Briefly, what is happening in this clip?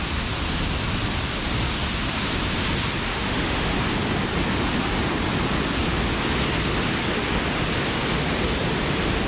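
Steinsdalsfossen waterfall pouring close by: a loud, steady rush of falling water with a deep rumble underneath.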